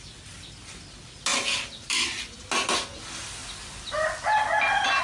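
A metal spatula strikes an iron wok three times, about half a second apart, each clang ringing briefly. Near the end a rooster crows.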